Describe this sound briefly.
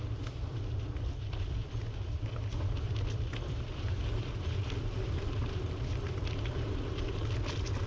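Wind rumbling on the microphone of a camera riding on a moving bicycle, with road noise and scattered short clicks and ticks.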